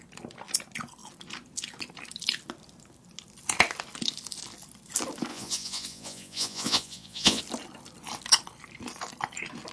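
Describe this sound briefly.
Close-miked chewing and biting of a large whole seared rare beef steak held in the hands: wet, sticky mouth sounds with many small clicks and smacks, and the meat tearing as it is pulled off with the teeth.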